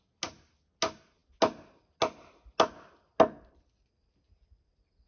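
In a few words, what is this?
wood chopping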